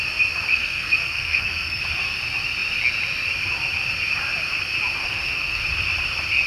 蓮華池藥用植物標本園, 魚池鄉五城村 - Frog sounds
Frog sounds, Ecological pool
Zoom H2n MS+XY
Yuchi Township, 華龍巷43號, 3 May 2016